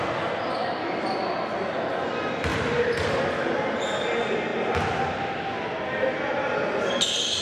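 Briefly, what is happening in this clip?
A basketball bouncing again and again on a gym floor during live play, with shoe squeaks and players' and spectators' shouts echoing in a large hall.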